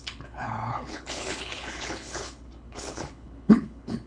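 Close-up mouth sounds of eating a fried chicken drumstick: noisy chewing and breathy hissing for about two seconds, then a few sharp lip smacks near the end.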